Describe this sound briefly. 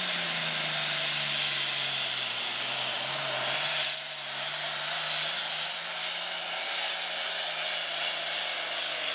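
International Harvester super farm pulling tractor's diesel engine running flat out under the load of the sled, a loud steady drone.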